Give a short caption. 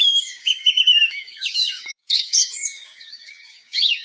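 Songbirds chirping and singing in quick, varied, overlapping phrases, with short lulls between bursts.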